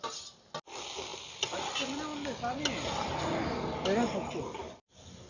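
Steady sizzling of food cooking in a metal pot, with a few light spoon clicks; it starts abruptly about half a second in and cuts off about four and a half seconds in.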